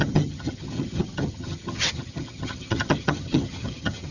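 Phillips screwdriver driving a screw into the plastic back plate of a DLP TV: small, irregular clicks and taps of the driver tip and the plastic panel, with one sharper click about two seconds in.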